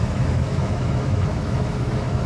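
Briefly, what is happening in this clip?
A steady low rumble.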